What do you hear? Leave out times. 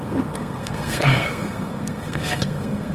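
Warhammer Underworlds game cards being handled and sorted by hand.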